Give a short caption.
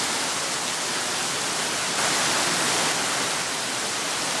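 Heavy tropical rain pouring down onto trees and a flooding street, a loud, steady hiss.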